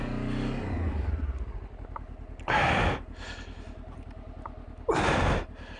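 Honda CB500X's parallel-twin engine dropping to low revs and running slowly as the bike is eased through a tight turn on the clutch. Two loud breaths into the rider's microphone come about three and five seconds in.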